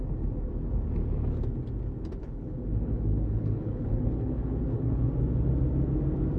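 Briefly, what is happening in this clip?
Car cabin noise while driving: steady engine and tyre rumble.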